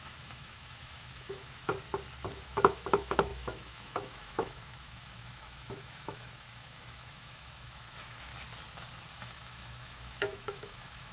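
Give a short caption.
Chopped tomatoes and peppers sizzling softly in a frying pan.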